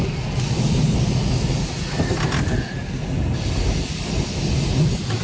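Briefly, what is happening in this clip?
Blackpool tram running along its track, heard from on board: a steady rumble of wheels on rails and running gear.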